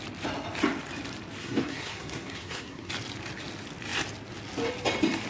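Bread dough being kneaded by hand on a table covered with plastic cling wrap: a soft thump about once a second as the dough is pushed and pressed down, with the cling wrap crinkling underneath.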